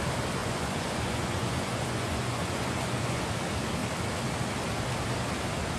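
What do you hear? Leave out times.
Heavy rain pouring down steadily: a dense, even hiss of downpour with no thunder.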